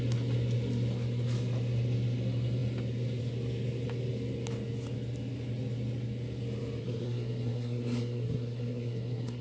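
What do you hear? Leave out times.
Broan ceiling exhaust fan with a built-in can light, running with a steady low hum.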